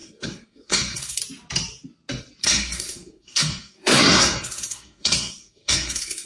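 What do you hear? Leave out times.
Repeated metal-on-metal blows of a slide hammer on a jaw puller clamped to a car's rear wheel hub, driving the hub out of the wheel bearing.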